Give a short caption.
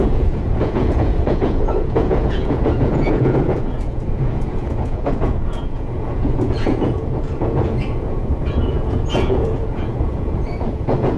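Shinano Railway SR1 series electric multiple unit running on the line: a steady low rumble from the wheels and bogies, with irregular clicks as the wheels pass over rail joints.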